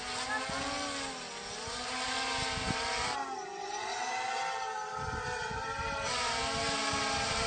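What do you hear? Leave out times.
Quadcopter drone flying overhead with a water bottle slung beneath it, its propellers giving a steady multi-tone buzz whose pitch wavers up and down as the motors adjust. Wind rumbles on the microphone.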